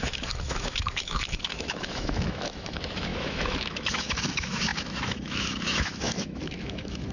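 Grass stems and dry leaves rustling and crackling right against the microphone as a hand pushes through dense vegetation, with wind buffeting the microphone near the start.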